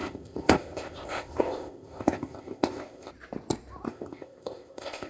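A scatter of sharp pops and dull knocks of tennis balls being struck and bouncing on clay courts, irregularly spaced.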